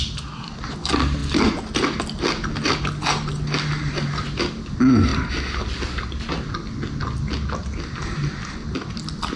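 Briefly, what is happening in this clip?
A person biting and chewing crunchy sushi, with repeated crisp crunches and wet mouth clicks.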